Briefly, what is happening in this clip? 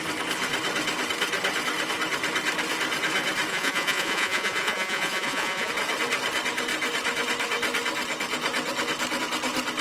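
Drill press running and its bit boring into a clamped steel piece as the feed lever is pulled down.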